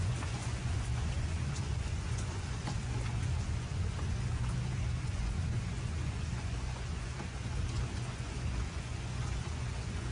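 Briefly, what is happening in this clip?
Steady rain with a continuous low rumble of thunder.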